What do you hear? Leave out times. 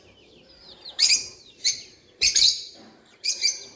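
Birds calling.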